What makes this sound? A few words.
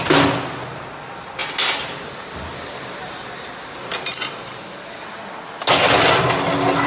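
bending machine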